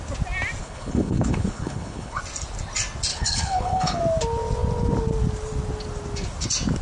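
Sheep bleating: a falling call about three and a half seconds in that runs straight into one long, held bleat.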